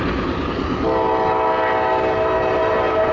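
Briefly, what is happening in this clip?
CSX freight locomotive's multi-note air horn sounding the grade-crossing signal as the train approaches: two long blasts, a short one and a final long one.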